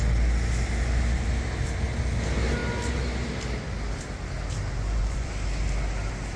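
Outdoor street noise: a steady, loud low rumble with a general hiss of city ambience, without distinct events.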